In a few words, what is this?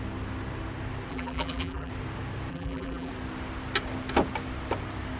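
machine hum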